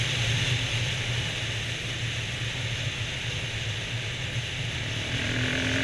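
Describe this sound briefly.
Dirt bike engine pulling away and running up through the gears, its pitch rising and dropping back at each shift, with wind rushing over a helmet-mounted microphone.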